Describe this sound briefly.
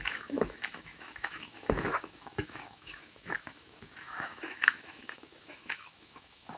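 Close-up mouth sounds of a person eating rice with potato masala curry by hand.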